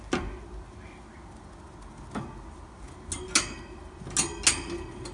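A handful of sharp clicks and light rattles from the wire bars of a pet rat's cage, as a thin stick is poked through and knocks against them; one near the start and a cluster in the second half.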